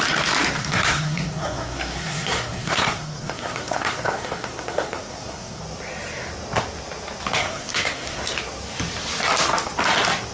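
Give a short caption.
Plastic flour packet crinkling and rustling in irregular bursts as it is handled and flour is poured from it into a steel measuring cup.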